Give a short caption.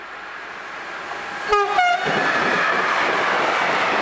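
A freight train of tank wagons approaching and passing at speed close by.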